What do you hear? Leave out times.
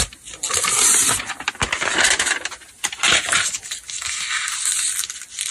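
Hands rubbing and smoothing a paper envelope pressed onto a Gelli gel printing plate, burnishing it to lift the paint print. The papery rubbing and rustling comes in irregular strokes.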